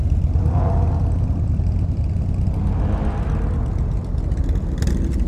Mile Square, Indianapolis, IN, USA - Binaural Bicycling
Binaural recording of riding a bicycle on Meridian St. in Indianapolis. Heading south down around the circle and continuing down to the Wholesale District. Best listened to with headphones to get the maximum binaural effect.
Sony PCM-M10
Audiotalaia Omnidirectional Microphones (binaural)
Sound Forge - fades